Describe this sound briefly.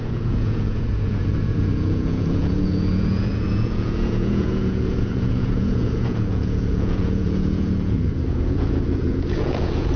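Motorcycle engine heard from the rider's seat, with wind noise.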